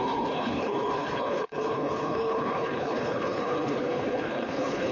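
Alstom Citadis tram heard from inside, its electric traction drive whining with a pitch that rises slowly and steadily as the tram gathers speed, over a steady rumble of wheels on the rails.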